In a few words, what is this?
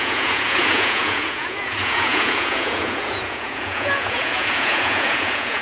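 waves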